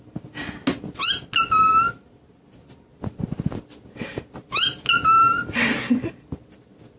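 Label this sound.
cockatiel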